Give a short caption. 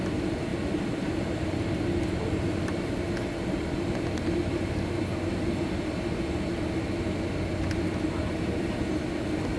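Steady engine drone of a Boeing 757-300 heard inside the passenger cabin as the jet taxis at low power, with an even hum that does not rise or fall.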